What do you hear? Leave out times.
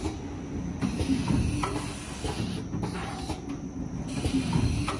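Paper cake cup forming machine running: a continuous mechanical clatter and rumble.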